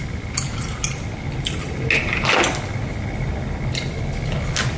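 Sharp clicks and clacks of hard lobster shell being picked apart by hand to get the meat out, with eating sounds; a longer, louder noise comes about halfway.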